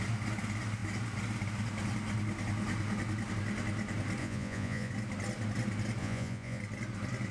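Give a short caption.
1971 Chevrolet Nova's engine idling steadily through dual rear megaphone exhaust tips, the exhaust note a low, even pulsing.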